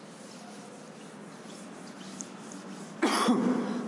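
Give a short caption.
Cloth duster rubbing across a chalkboard, a steady soft scrubbing as the board is wiped clean.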